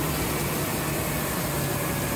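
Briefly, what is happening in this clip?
Heavy diesel road-construction machinery running steadily at a loud, even level, a low engine hum under a dense, continuous noise, with engine tones drifting slightly in pitch.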